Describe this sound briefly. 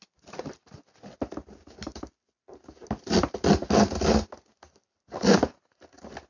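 Cardboard shipping box being torn open.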